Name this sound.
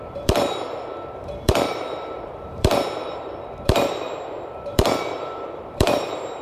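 pistol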